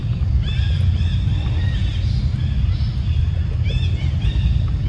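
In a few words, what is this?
monkey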